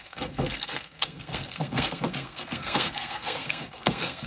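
Hands squeezing and turning a sticky cheese-and-egg dough in a glass bowl: faint, irregular wet squelches and light taps.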